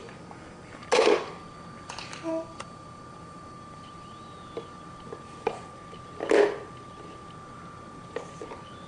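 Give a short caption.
Hard plastic toys knocking against a plastic shape-sorter bucket as a baby handles them: a few short, sharp knocks.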